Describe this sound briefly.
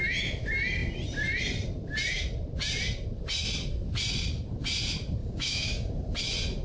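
Golden pheasant calling.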